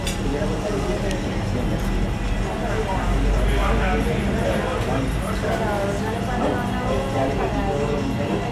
Algeciras, café in the morning
Algeciras, Spain, 3 April 2011, 11:00